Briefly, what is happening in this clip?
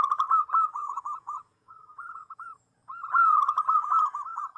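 Zebra dove (perkutut) cooing.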